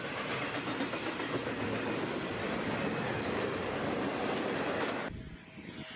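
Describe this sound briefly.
Double-stack intermodal freight train's well cars rolling past, with a steady rumble and wheel clatter over the rails.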